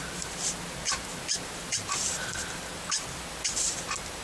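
Copic marker's brush nib flicked in quick strokes across smooth cardstock: about a dozen faint, short swishes, irregularly spaced at roughly two to three a second.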